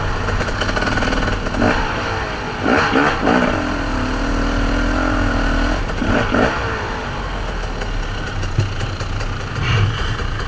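Dirt bike engine running at low, fairly steady throttle while the bike picks its way over a rocky trail, with a few short knocks and clatter from the rocks along the way.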